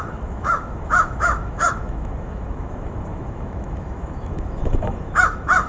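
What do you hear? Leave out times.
Crows cawing.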